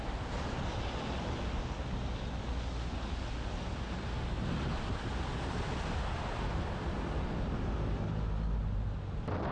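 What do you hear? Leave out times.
Wind rushing over the microphone of a moving motorcycle, with low engine and road rumble underneath.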